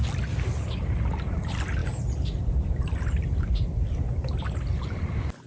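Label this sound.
wind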